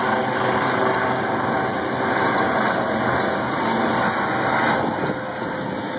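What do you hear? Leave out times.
Helicopter flying overhead: a steady, loud drone of rotor and engine that swells and eases a little as it moves.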